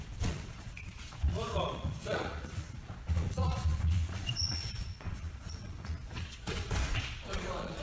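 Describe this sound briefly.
Foam dodgeballs thudding and bouncing on a sports-hall floor, with sharp knocks scattered throughout. Players' voices and shouts mix in, all echoing in the large hall.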